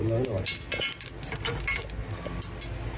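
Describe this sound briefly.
Cooking oil heating in a pot, crackling and sizzling with many quick sharp pops: the oil is hot enough to fry aromatics.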